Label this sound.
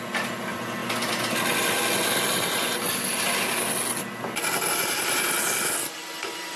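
bandsaw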